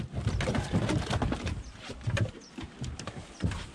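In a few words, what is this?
fish handling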